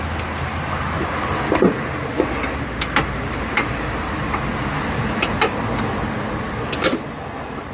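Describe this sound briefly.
Scattered metallic clinks and knocks of the engine mount and its large bolts being handled and fitted into place, over a steady low hum.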